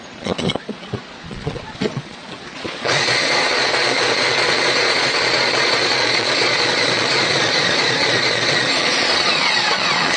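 A few scattered knocks and clicks. Then, about a third of the way in, an abrasive chop saw starts cutting through a steel bar with a loud, steady grinding whine. It breaks off briefly just before the end and then resumes.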